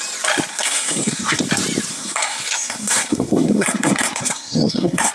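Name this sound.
spatula on wok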